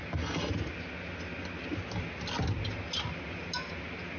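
Knocks, clicks and rattles of a diesel heater's control board and wiring harness being handled against the heater's metal housing, in several separate knocks with the loudest about two and a half seconds in. A steady low hum runs underneath.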